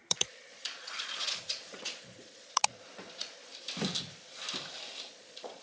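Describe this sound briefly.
Soft rustling of fabric being handled.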